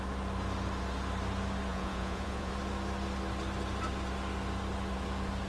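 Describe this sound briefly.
Diesel engines of large mining haul trucks running at steady speed.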